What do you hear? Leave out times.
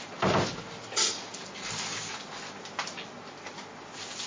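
Scattered single hits on a drum kit with gaps between them and no steady beat.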